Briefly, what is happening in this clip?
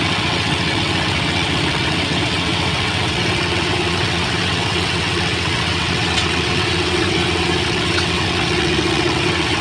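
Homemade bandsaw sawmill running steadily: the drive's even mechanical drone, with the blade ripping a weru log into boards.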